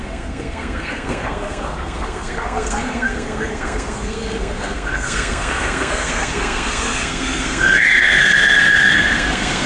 Un recorrido en la linea 9 del metro de CDMX, Mexico.
Abril 2022.
Grabado con FEL's 2x EM272 omni mics.
cdmx, field-recording, mexico